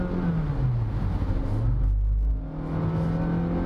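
Honda BR-V's 1.5-litre four-cylinder engine under hard acceleration through a CVT. The engine note falls about half a second in as the transmission steps up to a higher ratio by itself, dips briefly around the middle, then holds high again.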